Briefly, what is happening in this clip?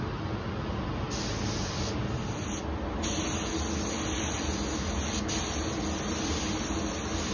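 Gravity-feed compressed-air paint spray gun hissing steadily while spraying sealer and base coat onto motorcycle body panels.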